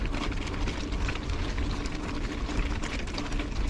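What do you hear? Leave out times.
Mountain bike being ridden along a dirt trail: heavy wind rumble on the microphone, tyre noise and frequent small clicks and rattles from the bike, over a steady low hum.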